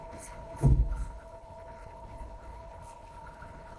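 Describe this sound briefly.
A stylus scratching faintly on a drawing tablet in short painting strokes, over a steady faint electrical whine.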